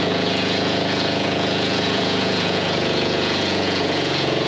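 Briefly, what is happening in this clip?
Ford Ranger engine running on spray paint sprayed into its intake, with a connecting rod broken out through the block and oil pan.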